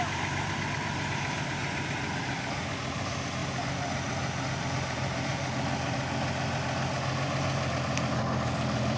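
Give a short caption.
Shaktimaan truck's diesel engine running in a steady low drone as the truck crawls closer.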